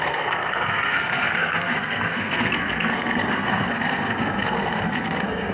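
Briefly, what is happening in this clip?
Model railway train running along the track, heard from a small camera riding on it: a steady rolling rumble and whir with many small clicks.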